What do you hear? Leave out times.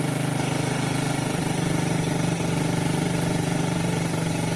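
Yamaha Vega ZR 115's four-stroke single-cylinder engine running with its carburetor's vacuum-leak damage patched with steel epoxy.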